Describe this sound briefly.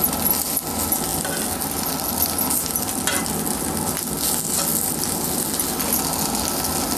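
Rava-coated brinjal slices sizzling steadily in oil on a flat tawa griddle. A metal spoon scrapes and clicks against the pan now and then as the slices are flipped one by one.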